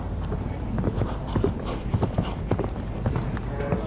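Hoofbeats of a horse cantering on sand arena footing: a run of short, irregularly spaced thuds.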